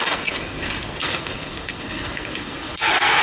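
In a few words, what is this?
heat gun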